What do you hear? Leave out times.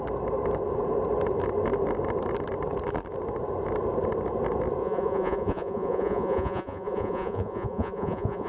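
Wind rushing over the microphone of a bicycle-mounted camera at speed, with tyre noise from the road and scattered small knocks and rattles from bumps.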